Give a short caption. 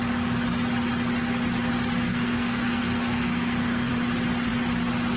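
Steady low hum with an even hiss underneath, unchanging throughout, with no distinct clicks or strokes.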